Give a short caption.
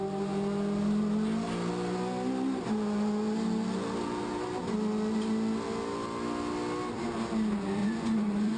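Race car engine heard from inside its stripped cabin under hard acceleration.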